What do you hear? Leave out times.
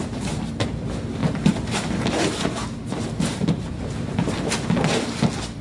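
Footsteps and shuffling feet of two people stepping and turning on a training floor, a run of soft irregular steps and scuffs over a low room hum.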